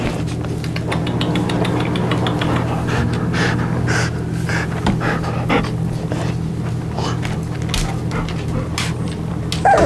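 25-day-old golden retriever puppies shuffling and snuffling against one another with small faint squeaks. About nine and a half seconds in, one puppy gives a short whine that falls in pitch, the loudest sound.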